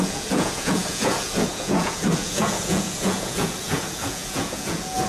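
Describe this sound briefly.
Steam locomotive pulling away with its train: a short steam whistle note.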